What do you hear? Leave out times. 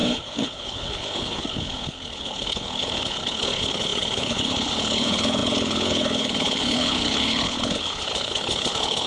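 Enduro motorcycle engine running under load as the bike rides through long grass, its revs rising and falling with the throttle, with a few brief drops in engine noise.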